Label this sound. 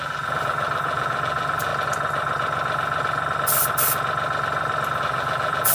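airbrush compressor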